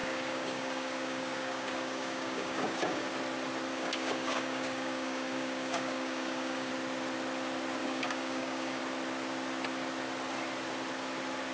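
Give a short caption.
Scattered clicks and knocks of a socket wrench and parts being handled while the windshield wiper arm and cowl trim are refitted, over a steady hum.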